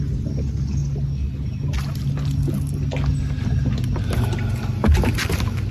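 Spinning reel being cranked as a hooked crappie is reeled in: faint clicking and rattling from the reel and line from about one and a half seconds in, with a sharper knock about four and a half seconds in. A steady low hum runs underneath.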